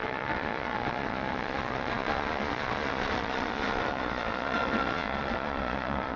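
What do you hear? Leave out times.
Boeing 777 twin jet engines at takeoff thrust as the airliner rolls past down the runway and lifts off.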